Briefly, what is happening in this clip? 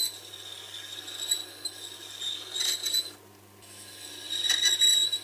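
Steel ring cutter of a Crown Revolution hollowing tool, held in a Tormek jig, grinding against a Tormek T-8's extra-fine DE-250 diamond wheel. It makes a high scraping squeal that comes and goes in several passes, over the low steady hum of the machine. The grinding is taking a rounded micro bevel off the ring's edge.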